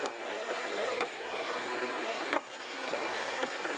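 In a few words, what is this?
aircraft engine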